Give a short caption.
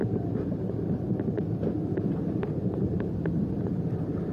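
Low steady hum of a boat's engine, with scattered light clicks and knocks.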